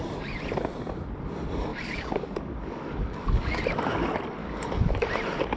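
Shallow water sloshing and splashing at a reef edge, with a person's heavy breathing under the strain of fighting a big fish.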